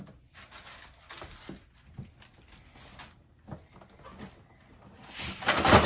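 Things being handled and put into a paper gift bag: light knocks and rustles, then a loud burst of paper rustling about five and a half seconds in.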